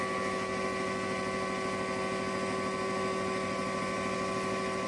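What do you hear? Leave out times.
Multipurpose grinding mill running steadily while grinding coriander seeds: a constant mechanical whine made of several steady tones over a rough grinding noise.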